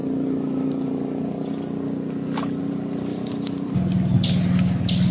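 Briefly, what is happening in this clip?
Steady low hum of a distant motor.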